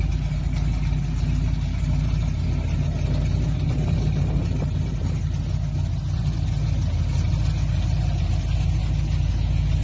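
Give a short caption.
Custom 1985 Chevrolet C10 pickup's engine idling: a steady low rumble.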